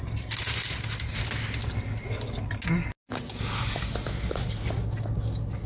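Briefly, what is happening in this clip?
Steady low hum inside a parked car's cabin, with a few faint crinkles and chewing sounds as a tortilla chicken wrap is bitten and eaten.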